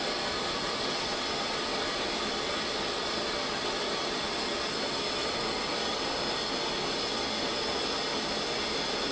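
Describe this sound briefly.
Hand-held gas torch burning with a steady, even hiss, its flame heating steel bushings for silver soldering while the solder has not yet melted.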